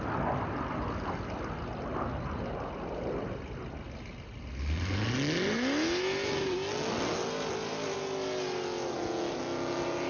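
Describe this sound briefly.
Dodge Charger SRT Hellcat's supercharged V8 rumbling at low revs.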